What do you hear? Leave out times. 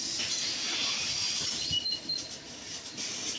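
Steady hissing background noise of a workshop, with no clear single source.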